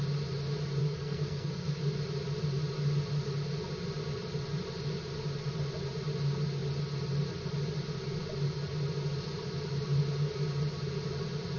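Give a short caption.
Steady low hum with an even hiss of water circulating through a fish-farm tank, heard underwater, with no change throughout.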